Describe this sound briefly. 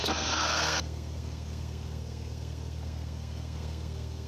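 Steady drone of a Mooney's piston engine and propeller heard in the cabin through the headset intercom.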